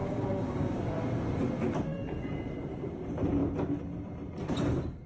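Sliding passenger doors of a Japanese electric train working, heard over the train's steady background noise, with sharp knocks from the door mechanism about one and a half, three and a half and four and a half seconds in.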